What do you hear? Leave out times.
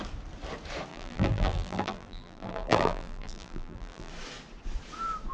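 Irregular knocks and rattles over a low rumble.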